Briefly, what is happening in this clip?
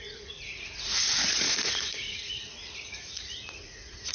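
Small birds chirping and twittering in the distance.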